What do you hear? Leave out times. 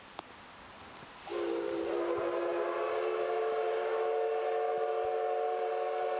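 Steam whistle of JNR Class C11 locomotive No. 207.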